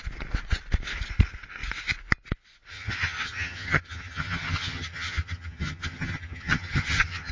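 Irregular knocks, scrapes and splashing as a musky is handled in a landing net against the side of a boat, with a brief break about two and a half seconds in.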